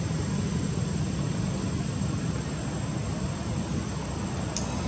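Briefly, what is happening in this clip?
Steady low engine rumble, like a distant aircraft or road traffic, slowly fading over the stretch.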